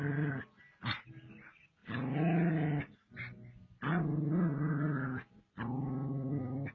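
Dog growling in four long stretches of about a second each, with short sharp sounds in between, as it squares off against a cobra reared up with its hood spread.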